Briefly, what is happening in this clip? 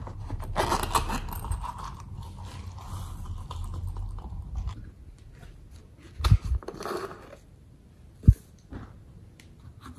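Small plastic bottles and caps handled by hand.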